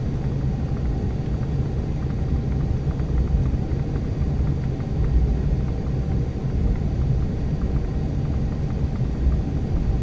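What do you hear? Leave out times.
Steady cabin rumble inside an Embraer E175 airliner on the ground after landing, with its turbofan engines humming at low power.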